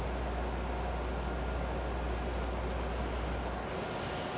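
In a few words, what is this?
station ambience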